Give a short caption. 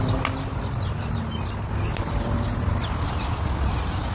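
Wood fire crackling under a grill of fish and vegetables.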